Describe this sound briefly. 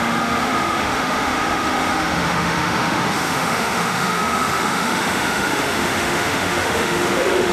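Class 150 Sprinter diesel multiple unit's underfloor diesel engines idling with a low steady hum.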